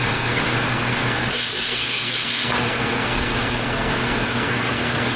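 A steady hum of shop machinery, with a loud hiss of compressed air about a second in that pulses about six times in just over a second.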